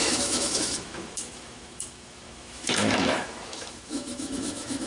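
Marker tip rubbing and scratching across drawing paper in rapid colouring strokes, with two sharp clicks around the middle and a short louder burst a little after halfway.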